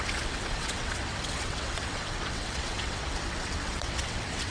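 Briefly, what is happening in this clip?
Steady rain falling, an even hiss of drops, with a few sharp, louder single drop hits scattered through it.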